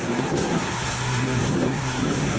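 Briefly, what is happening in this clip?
Suzuki Samurai off-road 4x4's engine running steadily under load while it is winched and driven through a boggy riverbed, its pitch stepping up and down a few times.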